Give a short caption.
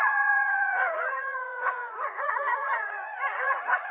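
A pack of jackals howling in chorus: several high, wavering wails overlap with yips.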